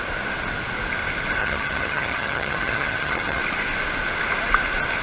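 Steady wash of shallow surf around wading legs, heard as an even hiss, with one sharp click about four seconds in.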